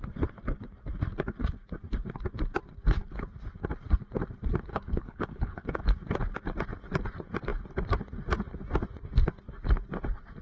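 A harness-mounted action camera rubbing and knocking against a chocolate Labrador's fur: a dense, irregular run of scratchy crackles and low thumps as the dog moves.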